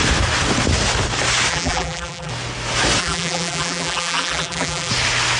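Snow sliding off a roof down a SnowPeeler roof rake's slide: a rushing hiss that swells several times as slabs slide and fall, with a few short knocks.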